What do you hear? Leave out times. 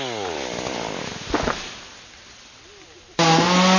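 Stihl MS 201T top-handle chainsaw revving up and cutting wood, its engine pitch wavering as it bogs and recovers under load in the cut.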